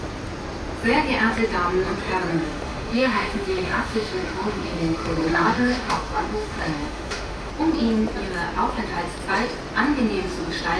cologne, main station, international announcements - cologne, hauptbahnhof, internationale durchsagen
international announcements at cologne main station
soundmap nrw - topographic field recordings - social ambiences
25 April 2008